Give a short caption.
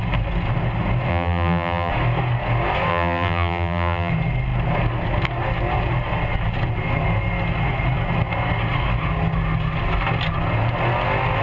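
Formula Offroad buggy's engine running hard under load, heard loud and steady from inside the open cockpit, mixed with the rattle and rumble of the car working over rough dirt.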